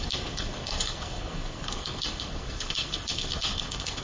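Typing on a computer keyboard: a quick, irregular run of keystrokes entering a short line of text.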